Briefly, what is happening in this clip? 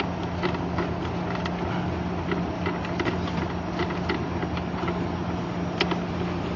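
A steady low machine hum with a constant drone, with scattered light clicks and taps over it.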